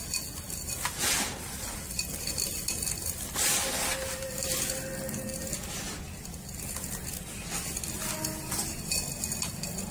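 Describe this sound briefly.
Dry, dusty sand crumbled and sifted through the fingers, grains trickling and pattering onto a heap of sand: a gritty hiss that swells and fades in irregular waves, with a few louder handfuls.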